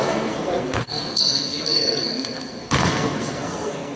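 A basketball bouncing on a gym's hardwood floor, three separate bounces with echo in the large hall, and a brief high squeak in between.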